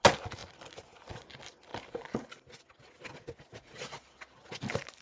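A cardboard box of Frosties cereal bars being torn open and handled: a sharp rip about a quarter second in, then irregular crinkles and taps of cardboard and wrapped bars, with another louder rustle near the end.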